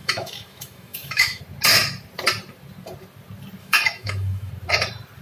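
Irregular metal clicks and knocks from handling a stovetop pressure cooker's lid, handles and whistle weight while it is being opened after cooking, with the loudest knock about two seconds in.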